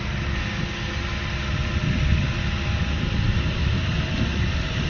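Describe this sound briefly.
Komatsu PC160LC hydraulic excavator's diesel engine running steadily while the machine digs and swings.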